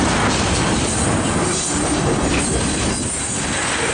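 Freight train tank cars rolling past close by: a loud, steady rumble and clatter of steel wheels on rail.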